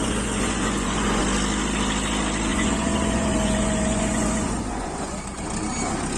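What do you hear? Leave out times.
JCB backhoe loader's diesel engine running and working, its pitch rising and falling several times as the loader dumps soil and manoeuvres.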